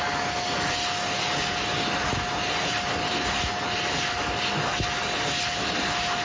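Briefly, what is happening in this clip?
PHS Airstream Pure hand dryer running with hands held under it: a steady rush of air with a constant whine from the motor.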